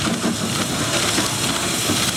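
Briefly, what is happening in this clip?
LSWR M7 class 0-4-4 tank steam locomotive approaching under steam.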